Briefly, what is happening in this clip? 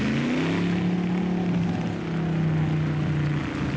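A 1945 John Deere A tractor's two-cylinder engine pulling away under throttle.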